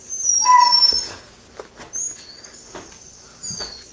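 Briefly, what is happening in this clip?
Six-week-old Nova Scotia Duck Tolling Retriever puppies whining, with several short, very high squeals.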